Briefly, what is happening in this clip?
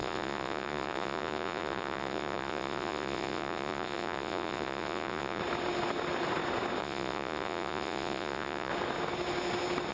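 Electric motor and propeller of an FPV model airplane running at steady high throttle in flight, a constant high drone with wind rushing over the onboard camera.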